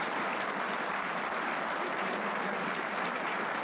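Arena crowd applauding steadily at the end of a boxing round, a dense patter of many hands clapping.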